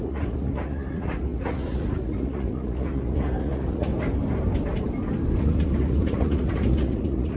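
Wind gusting against a motorboat's canvas canopy, a heavy steady rumble that swells a little past the middle, with rain drops ticking irregularly on the canopy and its clear windows.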